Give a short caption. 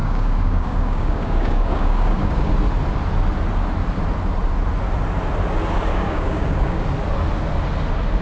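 Road traffic from a traffic jam: a steady, loud rumble of car engines and tyres, heaviest in the low end.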